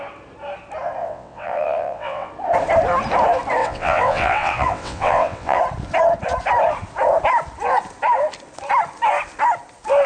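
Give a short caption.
Pack of rabbit beagles baying.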